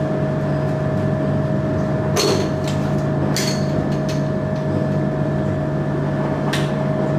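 A steady, even electrical or room hum with three short knocks or clicks: about two seconds in, again about a second later, and once more near the end.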